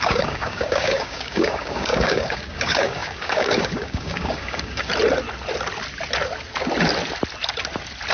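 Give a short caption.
Shallow floodwater splashing and sloshing as a hand tool and hands stir and poke at a clogged street drain beneath the water.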